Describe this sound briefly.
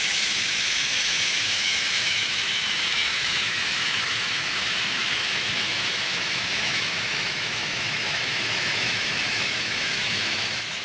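Battery-powered Thomas & Friends toy train engines running on plastic track.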